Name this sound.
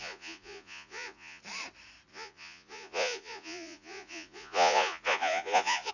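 baby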